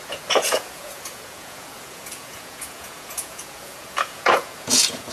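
Light clicks and rustles of hands handling craft pieces and fabric on a tabletop, in a short cluster about half a second in and a busier one near the end.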